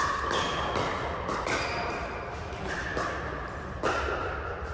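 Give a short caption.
Pickleball paddles popping against hard plastic balls: sharp, irregular pops, some from neighbouring courts, echoing in a large hall.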